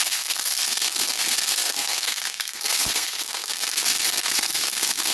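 Small plastic zip bags of diamond-painting drills crinkling as they are handled and shuffled through by hand, in an irregular stream of crackles that stops just before the end.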